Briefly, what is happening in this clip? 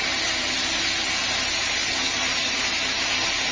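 Band sawmill running with its band blade cutting lengthwise through a large teak log: a steady, even hiss of blade through wood over the machine's hum.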